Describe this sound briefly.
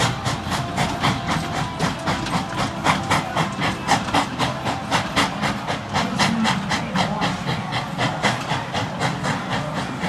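Steam locomotive hauling a passenger train, its exhaust chuffing in a quick steady beat over a low rumble of the train, slowly fading as it draws away.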